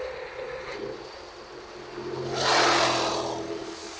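Roadside traffic: a motor vehicle drives past, its engine and tyre noise swelling about two and a half seconds in and fading away near the end, over a low steady traffic hum.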